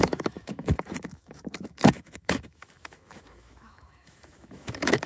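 Plastic toy figurines clacking and scraping against a concrete block as they are moved by hand: a flurry of knocks and scrapes in the first three seconds and another short cluster near the end.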